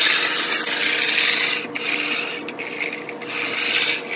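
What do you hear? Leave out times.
Earthwise 7-blade push reel mower cutting Bermuda grass, its spinning reel shearing the blades against the bed knife in a continuous rasping whir. The sound swells and fades several times as the mower is pushed toward and away.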